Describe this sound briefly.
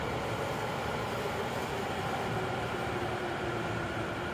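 A train approaching along the platform.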